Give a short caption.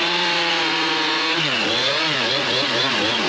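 Stihl MS 391 two-stroke chainsaw at high revs cutting through hardwood limbs.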